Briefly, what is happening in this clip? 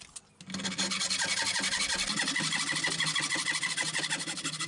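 Wooden frame saw cutting into a timber block in quick back-and-forth strokes, the teeth rasping through the wood.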